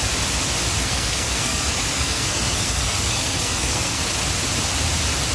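A steady, even hiss that does not change, with no chewing or other distinct sounds standing out.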